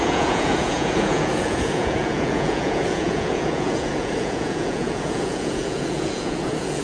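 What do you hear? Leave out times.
R142 subway train rolling into an underground station and slowing to a stop, with a loud rumble of wheels on rail.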